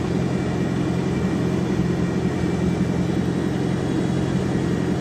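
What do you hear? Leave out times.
1953 Farmall Cub's four-cylinder flathead engine idling steadily, turning its belt-driven generator while the regulator holds the charging voltage.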